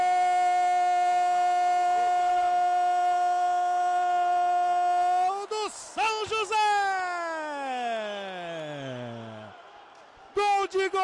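A TV commentator's drawn-out goal cry, a "gooool" held on one pitch for about six seconds, then a second long call falling steadily in pitch. Normal commentary resumes near the end.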